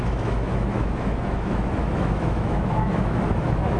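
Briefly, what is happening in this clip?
Car ferry's engines and propellers running with a steady low rumble as the ship pulls away from its berth, with the rush of churned water alongside.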